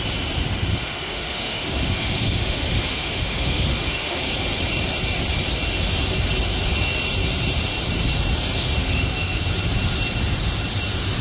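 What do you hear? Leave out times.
Jet engines of a Boeing 747-400 freighter taxiing in at low power: a steady high whine over a continuous rumble.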